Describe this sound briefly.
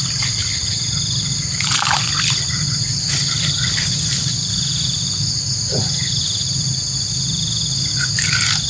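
A steady, high-pitched chorus of insects.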